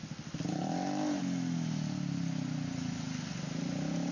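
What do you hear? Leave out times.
A small engine running close by.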